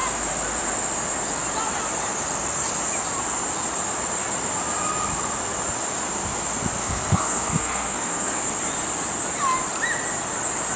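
Steady high-pitched chorus of insects, with a few faint chirps and a couple of soft knocks about six and a half to seven and a half seconds in.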